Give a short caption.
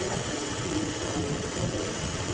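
Pyrolysis gas burning in a pyrolysis furnace at its pilot jets: a steady, loud combustion roar with a wavering low rumble, mixed with the running plant.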